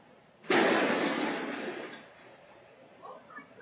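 A sudden loud crash about three-quarters of a second in, dying away over about a second and a half, as a person falls onto a concrete driveway, heard through a security camera's microphone.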